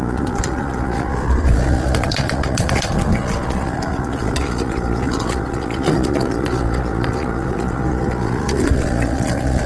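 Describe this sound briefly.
Several cats chewing and smacking as they eat food off the ground, making many small wet clicks.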